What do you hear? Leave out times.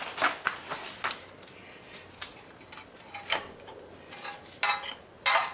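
Irregular metallic clinks and knocks, with a few longer scraping stretches, as a Hummer H3's front CV axle (half shaft) is pried and worked loose with a pry bar and pulled out by hand.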